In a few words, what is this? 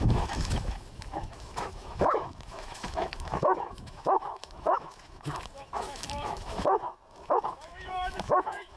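dog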